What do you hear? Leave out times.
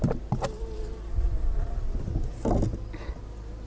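Honeybees buzzing around an open hive, one flying close with a wavering hum that comes and goes. A few soft knocks from handling at the hive.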